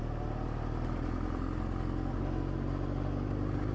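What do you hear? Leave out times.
Honda CBR600F2 motorcycle's inline-four engine running steadily as the bike rides along, with no revving.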